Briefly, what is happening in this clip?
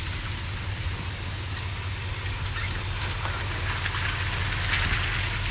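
Steady low engine hum of a pickup truck idling as it backs a boat trailer, with a hiss across the higher range.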